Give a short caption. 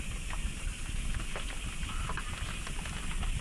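A log fire under an iron griddle, hissing steadily with scattered crackles.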